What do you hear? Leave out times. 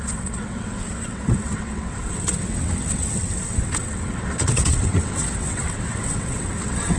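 Vehicle driving, heard from inside the cab: a steady low engine and road hum.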